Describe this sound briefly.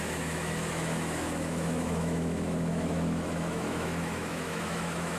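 Underfloor diesel engines of a Class 165 and a Class 166 Networker Turbo multiple unit working hard as the train pulls out of the platform, a loud steady engine drone as the carriages pass close by.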